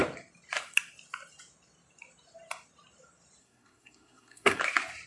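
Close mouth sounds of someone sipping juice through a straw from a foil drink pouch: a few short wet clicks and smacks, then a longer, louder slurp about four and a half seconds in.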